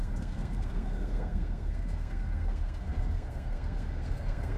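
Steady low rumble of a passenger train carriage under way, heard from inside the corridor of a compartment sleeping car.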